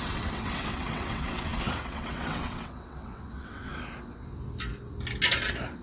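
A handheld Brothers multicolored sparkler fizzing steadily, then stopping about two and a half seconds in as it burns out. A few faint clicks follow near the end.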